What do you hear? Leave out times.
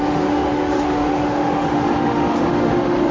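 Cabin noise inside a Gillig Advantage transit bus with a Cummins ISM diesel engine and a Voith D864.5 automatic transmission. The drivetrain runs under a steady hum, with whining tones that rise and fall as the bus speeds up and slows. There are a few short rattles.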